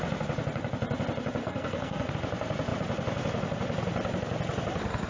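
CH-47 Chinook tandem-rotor helicopter's rotors making a rapid, even chop, with a steady high whine over it, easing off slightly near the end.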